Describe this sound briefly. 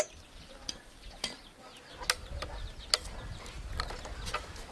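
Hacksaw cutting through a large PVC pipe in rapid, even strokes.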